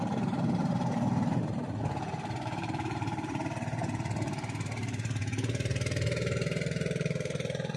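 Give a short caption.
Small engine of a motorized bamboo outrigger boat running steadily.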